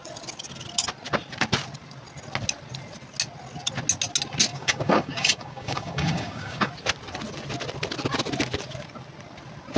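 Scattered clicks and light taps of hand work at a bench: scissors snipping the edge of an insole and small objects being handled and set down. One sharper knock comes about halfway through.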